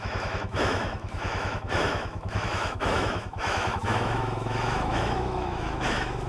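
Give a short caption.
Motorcycle engine running under load on a rough off-road climb.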